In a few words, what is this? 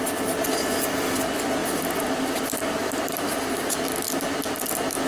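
cover plate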